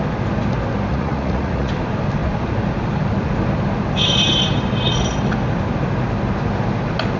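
Steady low background noise, with a short high-pitched tone sounding twice about four seconds in and two sharp clicks near the end.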